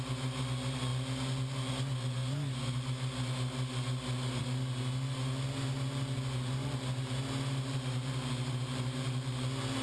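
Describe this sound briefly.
Parrot AR.Drone quadcopter's four motors and propellers whirring steadily, heard close up from a camera mounted on the drone.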